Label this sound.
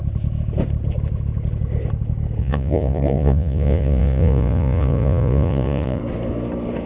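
snowmobile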